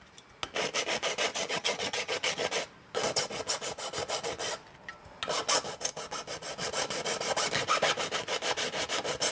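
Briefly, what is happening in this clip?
A drill boring holes through the thin sheet steel of a tin can.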